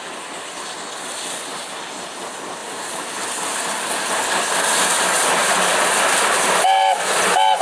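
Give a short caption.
LNER A4 steam locomotive 4464 'Bittern' sounding its chime whistle.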